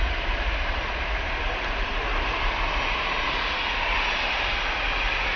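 Jet engines of a twin-engine airliner taxiing: a steady whine and hiss over a low rumble, the hiss growing a little louder about halfway through as the aircraft turns toward the listener.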